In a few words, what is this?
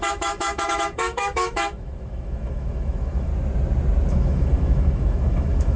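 vehicle horn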